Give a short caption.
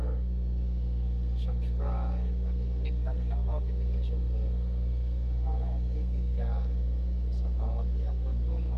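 A loud, steady low mechanical hum that does not change.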